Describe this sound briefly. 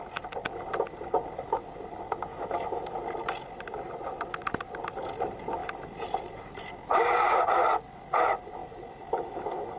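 Noise of a Hurricane 1000 radio-controlled yacht under way, picked up by its own deck-mounted camera: a steady rush of water and wind with many small knocks and rattles.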